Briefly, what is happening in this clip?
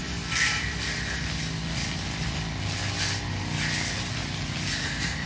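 Engine of a 328-type brush cutter running steadily at cutting speed.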